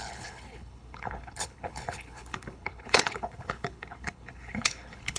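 A person taking a sip of a drink, a soft slurping hiss lasting under a second, followed by scattered small clicks and knocks of things being handled and set down.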